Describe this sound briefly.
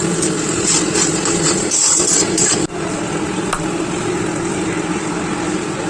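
Spice paste and pressure-cooked mutton sizzling in oil in a kadai, a steel spatula stirring and scraping against the pan with irregular clinks: the meat is being fried down (kosha) in the masala for a mutton curry.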